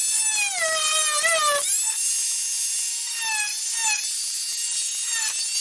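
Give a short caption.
A high-speed handheld electric grinder-sander whines as it grinds the edge of cured fiberglass.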